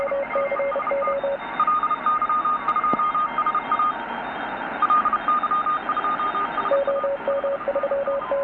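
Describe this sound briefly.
Several fast Morse code (CW) signals received on a Tecsun PL-600 world band radio in SSB mode at 3522 kHz, each keyed as quick beeps at its own pitch, overlapping over a steady hiss of band noise.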